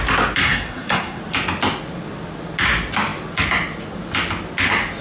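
Typing on a computer keyboard: about fifteen sharp key clicks in an uneven rhythm, with a short pause about two seconds in.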